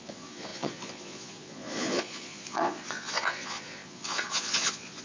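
Product box and packaging being opened and handled: scattered light taps and clicks, one sharp click nearly three seconds in, then rustling.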